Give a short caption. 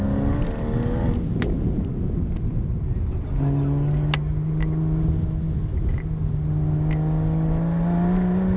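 Porsche sports car engine heard from inside the cabin under hard acceleration.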